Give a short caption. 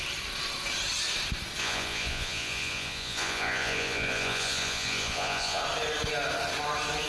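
Indistinct voices of other people talking over the steady background of electric RC short-course trucks running on an indoor clay track.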